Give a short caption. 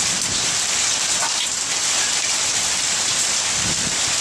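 Heavy downpour hissing steadily, with sharp ticks of raindrops striking a nearby surface.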